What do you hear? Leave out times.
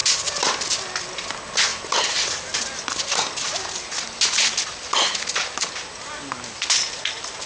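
Tennis ball hit back and forth with rackets in a rally.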